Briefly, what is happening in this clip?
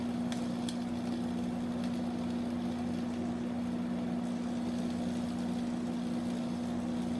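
Overloaded Dell Optiplex 780 power supply giving a steady electrical buzz over a hiss, with scattered crackles, as it smokes and fails.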